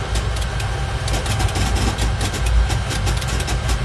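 Simulated jet engine and airframe noise in a Caravelle III cockpit simulator during a takeoff climb at takeoff thrust: a steady low rumble, with quick irregular ticks over it from about a second in.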